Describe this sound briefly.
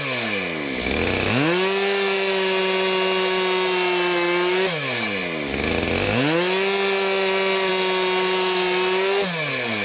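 Two-stroke chainsaw running at high revs while cutting through a log.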